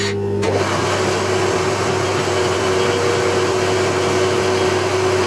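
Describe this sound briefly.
Milling machine running with a small end mill cutting into a metal block: a steady motor hum under a constant cutting hiss.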